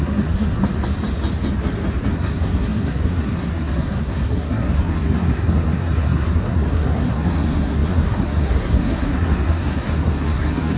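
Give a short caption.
Freight cars of a long mixed freight train rolling past on steel rails: a steady, loud rumble of wheels on track.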